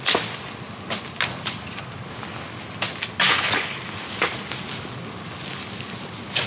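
A string of irregular sharp knocks and swishes, about nine in all at uneven gaps, the loudest about three seconds in.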